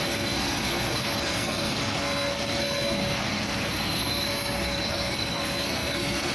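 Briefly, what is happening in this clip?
Heavy-duty CNC lathe turning a large steel cylinder under cut: a steady machine noise from the spindle drive and cutting tool, with a steady high whine over it.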